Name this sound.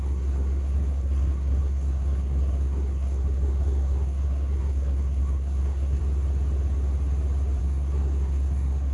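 car engine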